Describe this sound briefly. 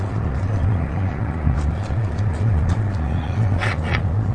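Steady low mechanical hum with scattered sharp metallic clicks and taps from hand tools and bolts going into a bus's transmission pan.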